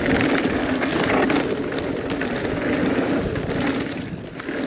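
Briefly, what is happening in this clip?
Mountain bike running fast down a dirt bike-park trail: a continuous rush of wind on the microphone and tyre noise, with the bike rattling and knocking over bumps.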